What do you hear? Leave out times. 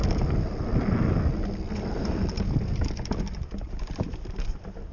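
Wind buffeting an action camera's microphone as a mountain bike rolls along a dirt trail, with knocks and rattles from the bike going over bumps.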